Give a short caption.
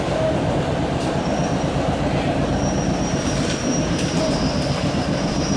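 A commuter rail coach running along the track, heard from inside the passenger car: a steady rumble and rush of wheels on rail with a few faint knocks.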